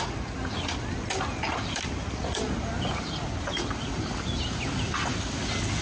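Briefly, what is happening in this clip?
Footsteps on a hard walkway.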